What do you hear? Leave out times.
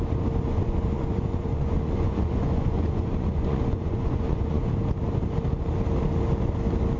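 Bass boat running at steady cruising speed on its 150 hp outboard motor: a constant engine hum with a steady whine, under heavy wind rumble on the microphone.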